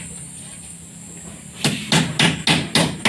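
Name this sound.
hammer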